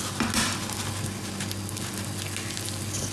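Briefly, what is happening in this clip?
Potato-and-egg omelette frying quietly in a nonstick pan with a faint crackling sizzle.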